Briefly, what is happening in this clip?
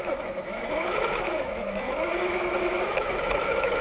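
Axial SCX10 II RC crawler's electric motor and geared drivetrain whining, rising and falling in pitch with the throttle as it drives through snow, heard up close from a camera on the truck.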